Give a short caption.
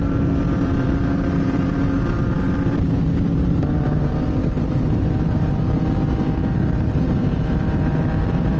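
Yamaha MT-09's inline-three engine through a Yoshimura R55 slip-on exhaust, running at a steady pitch while riding.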